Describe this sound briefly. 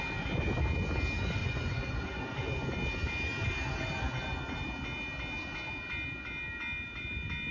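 Railroad grade-crossing warning bell ringing steadily over the rumble and clatter of the last cars of an intermodal freight train.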